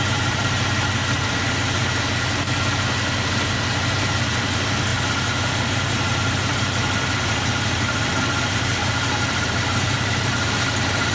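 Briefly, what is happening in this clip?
A muscle car's carbureted V8 idling steadily.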